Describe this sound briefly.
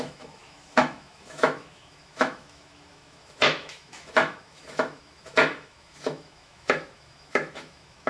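Chef's knife chopping garlic and ginger on a plastic cutting board.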